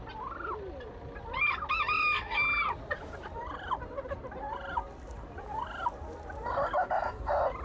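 Chickens calling, short rising-and-falling calls about once a second, with a louder drawn-out call about one and a half seconds in and a harsher call near the end.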